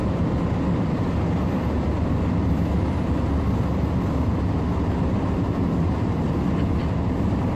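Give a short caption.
Class 994 Tyne and Wear Metrocar heard from inside the saloon while running.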